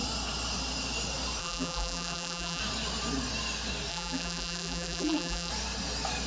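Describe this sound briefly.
Dental equipment running during a wisdom tooth extraction.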